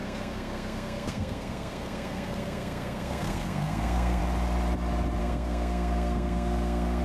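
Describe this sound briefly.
An aerial lift's engine runs steadily.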